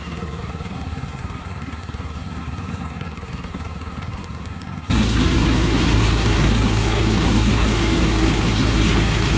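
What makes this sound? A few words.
sawmill engine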